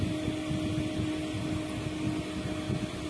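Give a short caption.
Steady mechanical hum of a machine running in the background, a constant low tone over a low rumble that does not change.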